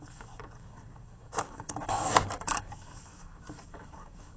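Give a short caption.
Paper strip being slid and lined up on a Fiskars paper trimmer, with soft rustling and a few sharp clicks and taps from the trimmer and the card.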